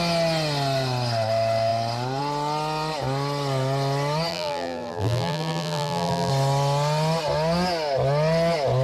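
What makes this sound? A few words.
chainsaw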